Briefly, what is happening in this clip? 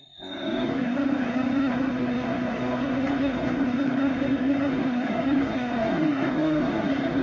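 A heavy tractor engine and the yarder's winch drive, the Steyr 8130 Turbo driving the TST Junior's wire-rope drums.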